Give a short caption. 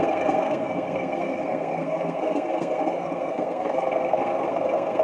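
A Heljan O gauge Class 37 model's DCC sound decoder playing a recorded English Electric diesel engine idling steadily through the model's large loudspeaker.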